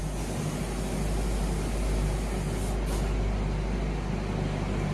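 Semi truck's diesel engine running steadily at idle, a low hum.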